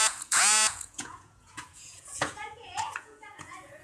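Two loud, shrill vocal cries in quick succession about a second long in all, followed by faint background voices.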